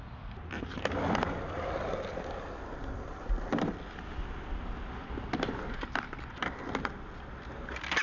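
Skateboard on wet concrete: wheels rolling, broken by repeated sharp slaps and clacks as the deck and wheels hit the ground in kickflip attempts. A voice is heard near the end.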